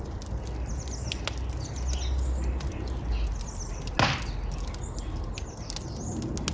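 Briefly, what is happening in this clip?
Wood logs burning in an open brick fireplace.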